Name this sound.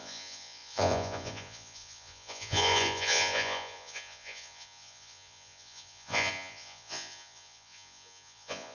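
frying pan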